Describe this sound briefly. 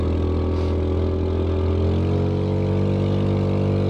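Linhai 400S Dragonfly ATV engine under way.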